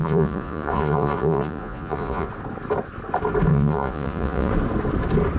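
Paintbrush spreading contact adhesive across a board panel: faint, irregular scratching brush strokes.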